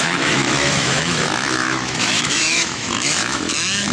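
A pack of motocross dirt bikes racing just after the start, several engines revving up and down over one another.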